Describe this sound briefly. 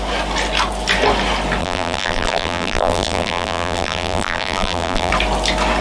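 A hand mixing water, salt and wheat flour into a wet dough in a mixing bowl.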